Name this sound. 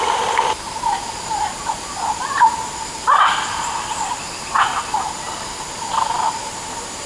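forest wildlife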